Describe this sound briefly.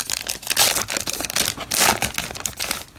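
Foil-lined wrapper of a baseball card pack being torn open and crinkled by hand.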